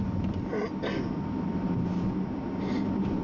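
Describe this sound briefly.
Road and tyre noise inside a Tesla Model X's cabin while driving.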